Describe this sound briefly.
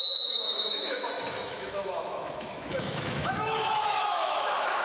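Futsal being played in a large reverberant sports hall: players' voices calling, with the ball knocking and bouncing on the hard floor.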